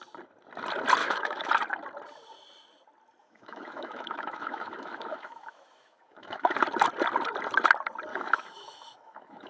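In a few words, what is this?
scuba bubbles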